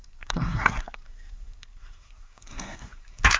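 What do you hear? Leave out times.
Water gurgling and bubbling as heard underwater.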